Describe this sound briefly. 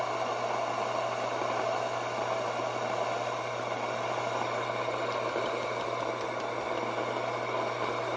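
Mockmill electric stone grain mill running steadily, its motor humming under the grinding rasp of the stones as it mills oven-dried nixtamalized corn into flour.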